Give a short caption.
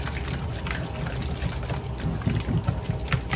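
Hand whisk beating a thick, wet batter in a mixing bowl.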